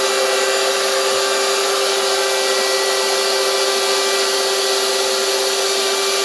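Rechargeable electric air pump running steadily while it inflates a chamber of an inflatable boat: a constant whine at an unchanging pitch over a rushing hiss of air.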